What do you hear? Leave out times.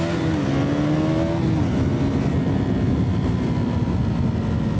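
KTM Duke 200 single-cylinder four-stroke engine running with the bike under way, heard from the rider's seat with wind noise on the microphone.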